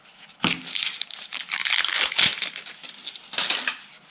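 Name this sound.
plastic wrap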